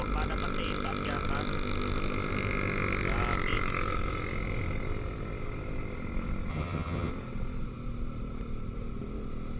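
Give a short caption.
Motorcycle engine running on the move, its pitch rising and falling slowly several times as the throttle opens and closes through the bends, with heavy wind rumble on the microphone.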